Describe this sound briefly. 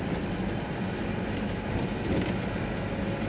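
Engine and road noise of a moving car, heard from inside the cabin.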